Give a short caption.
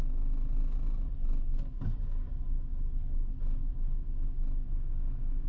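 A car driving on the road: a steady low rumble of engine and road noise.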